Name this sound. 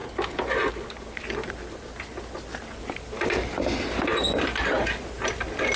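electric ratchet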